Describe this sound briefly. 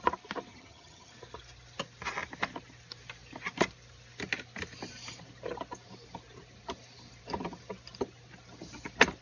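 A steady low hum with scattered sharp clicks and light knocks.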